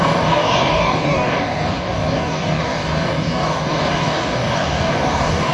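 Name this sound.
jet engine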